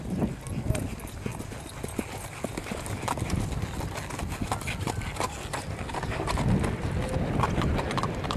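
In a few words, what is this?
horse hooves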